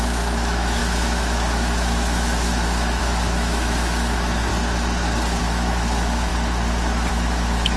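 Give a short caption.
A steady low hum over an even background hiss.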